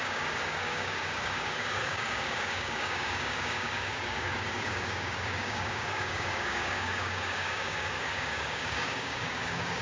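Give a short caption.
JR Shikoku 2700 series diesel train pulling out, its underfloor diesel engines running under power as the cars roll past, the rumble growing louder.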